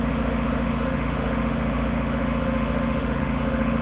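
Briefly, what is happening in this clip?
Yamaha EF2000iS inverter generator running steadily in eco mode, with a constant hum and no change in pitch. It carries only the light load of an air conditioner's fan, with the compressor not yet started.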